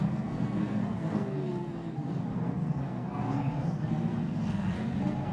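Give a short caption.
Several banger racing stock car engines running and revving on the track, their pitch rising and falling.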